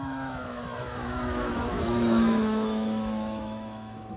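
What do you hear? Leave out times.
EME60 60cc two-stroke petrol engine with a canister muffler, swinging a 22x10 propeller on a 3 m radio-controlled Cassutt racer, making a fast pass.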